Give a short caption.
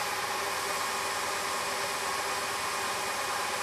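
Shop Fox W1738 wide belt sander running, driven by its 15-horsepower main motor: a steady machine hum with a strong hiss and several steady whining tones.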